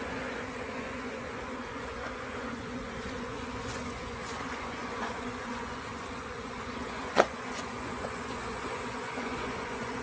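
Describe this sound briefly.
A honey bee swarm buzzing steadily, the hum of many bees flying around the hive box.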